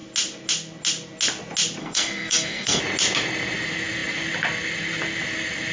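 Gas hob's electric igniter ticking about three times a second, about a dozen clicks, until the burner lights; then the gas flame burns with a steady hiss.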